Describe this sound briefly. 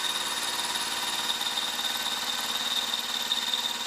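Milling machine running steadily as an end mill takes a side cut along the steel connecting rod held in the vise: a constant motor and spindle whine with the noise of the cut.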